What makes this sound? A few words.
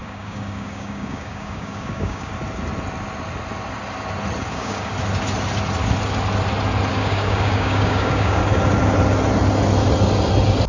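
tractor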